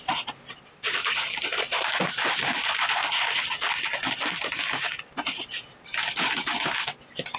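Graham crackers being crushed by hand inside their plastic-lined wrapper. A dense run of crackling and crinkling starts about half a second in and fades near the end.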